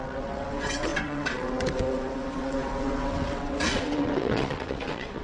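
Several sharp clanks of metal scrap being handled, over a steady, even hum that drops away about three and a half seconds in.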